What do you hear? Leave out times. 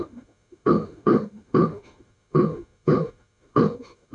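Pen strokes on a writing tablet.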